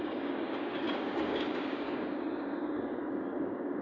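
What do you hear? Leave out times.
Steady road and tyre noise heard inside a car cruising at highway speed.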